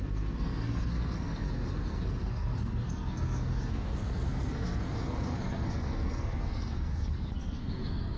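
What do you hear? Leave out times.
Outdoor street ambience with small birds chirping throughout. A vehicle passes.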